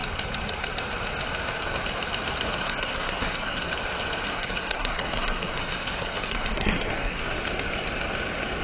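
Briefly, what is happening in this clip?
A 5-inch gauge coal-fired Martin Evans Simplex miniature steam locomotive running steadily along its track under a rider's load.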